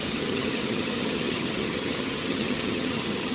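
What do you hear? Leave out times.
Concrete mixer truck's diesel engine running steadily, with a constant hum, while its drum turns to discharge concrete down the chute.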